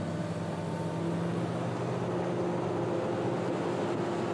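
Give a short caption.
Tracked excavator's diesel engine running with a steady, even drone.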